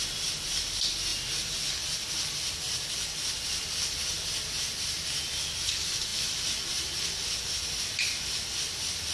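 Marinated chicken pieces frying in hot oil in a steel kadai: a steady sizzling hiss, with a few sharp pops as pieces are dropped into the oil.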